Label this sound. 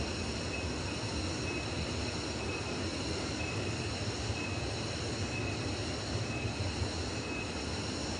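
waterfall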